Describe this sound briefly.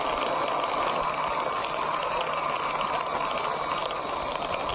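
Plastic toy car's wheels rolling along a rough concrete wall top as it is pushed by hand: a steady gritty rolling hiss with a fast, continuous rattle of small clicks.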